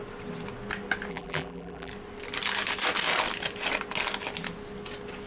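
Trading cards being handled and slid against one another and against clear plastic: a few light clicks, then a spell of rustling and crackling around the middle.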